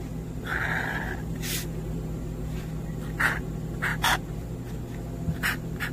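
Felt-tip marker drawing lines on paper: a run of short scratchy strokes, one longer stroke about half a second in and several quick ones near the end.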